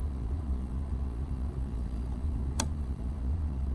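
Steady low rumble and hum, with one sharp click nearly three seconds in as the Sencore CRT tester's rotary function switch is turned.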